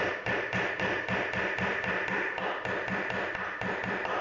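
Claw hammer rapidly striking the head of a long metal rod to drive it through a wine cork, about four to five blows a second, with a steady metallic ring.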